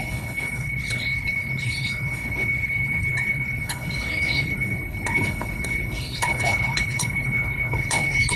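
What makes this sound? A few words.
sieve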